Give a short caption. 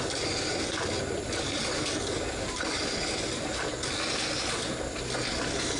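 Hand milking: rhythmic squirts of milk from a cow's teats hissing into the froth of a partly filled aluminium pail.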